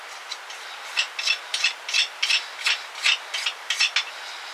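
Ratchet wrench clicking in quick, irregular runs as a 1/4-inch nut is tightened down onto the threaded end of a knife's rat-tail tang. The clicks start about a second in and go on to just past four seconds, with one more near the end.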